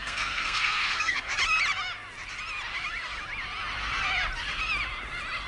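A flock of Major Mitchell's cockatoos calling, many wavering calls overlapping into a continuous chatter.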